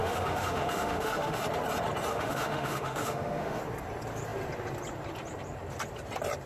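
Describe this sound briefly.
Car driving, heard from inside the cabin.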